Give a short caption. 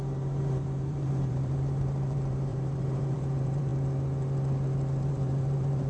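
Helicopter in flight, heard on board: a loud, steady drone of engine and rotors with a strong low hum and fainter tones above it.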